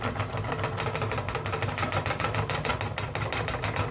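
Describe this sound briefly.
Wooden spinning wheel running steadily while wool is spun, its flyer and bobbin turning with a continuous rapid clicking whirr.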